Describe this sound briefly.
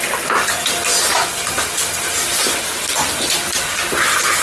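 People eating with chopsticks: scattered light clicks of chopsticks against ceramic rice bowls, with chewing.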